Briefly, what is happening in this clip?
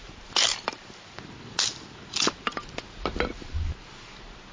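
Hatchet striking firewood on a log stump: several separate sharp knocks as kindling is split.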